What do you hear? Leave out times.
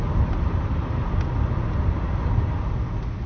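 Road and engine noise heard inside a moving van with the driver's window open, a steady rumble.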